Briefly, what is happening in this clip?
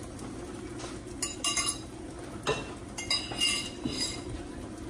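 Dishes, pots and cutlery clinking in a series of short ringing knocks.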